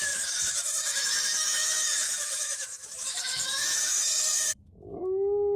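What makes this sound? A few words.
wolf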